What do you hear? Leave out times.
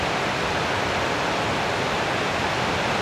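Steady rushing of flash-flood water, growing slightly louder.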